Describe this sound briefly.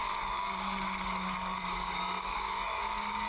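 2008 Yamaha R6's inline-four engine running hard around a track, its pitch climbing under acceleration and dropping when the throttle is rolled off, several times over.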